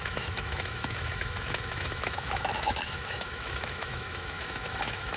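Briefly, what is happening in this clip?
Kitchen knife slicing a red onion on a wooden chopping board: crackly cutting sounds with a few sharp knocks of the blade on the board.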